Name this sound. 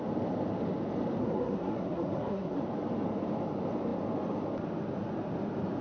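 car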